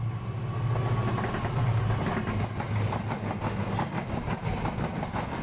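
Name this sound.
freight train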